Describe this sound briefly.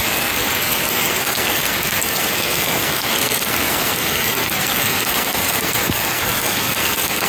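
Steady rain falling on the forest, with single drops striking close by now and then, a few louder than the rest.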